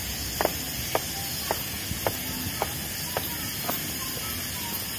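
Footsteps of shoes on stone paving at a walking pace, about two steps a second, dying away about two-thirds of the way through, over a steady background hiss.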